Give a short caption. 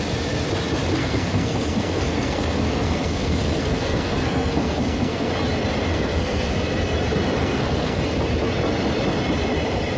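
A container freight train passes.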